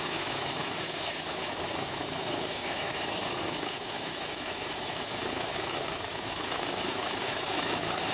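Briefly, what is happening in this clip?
Twin-turbine Eurocopter EC 135 helicopter running on the helipad with its rotor turning: loud, steady turbine whine over rotor noise.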